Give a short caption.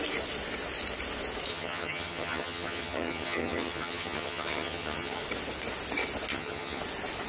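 Masoor dal fritters sizzling in hot oil in a frying pan, with a metal spatula scraping and tapping against the pan now and then as they are turned. The fritters are cooked through, being flipped before they come out.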